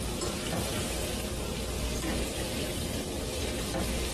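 Banana dough balls deep-frying in a saucepan of hot oil: a faint, steady sizzle and bubbling, with a few light clicks as a metal slotted spoon stirs them against the pan.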